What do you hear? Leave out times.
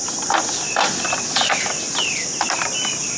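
Sharp plastic clicks and taps from a toy ambulance being handled and its door worked, scattered irregularly, over a steady high insect hiss.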